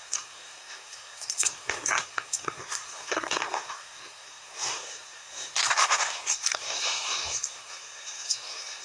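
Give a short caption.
Scattered light taps, scrapes and rustles of small plastic toy figures being handled and moved about on a toy set.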